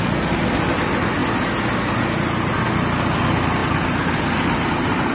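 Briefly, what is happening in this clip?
Ski-Doo Formula 700 two-stroke twin-cylinder engine idling steadily with its engine bay uncovered.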